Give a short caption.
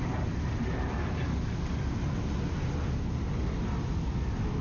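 Steady, loud low rumble of a vehicle travelling on the road.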